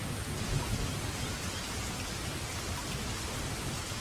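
Steady rain, an even hiss with a low rumble underneath.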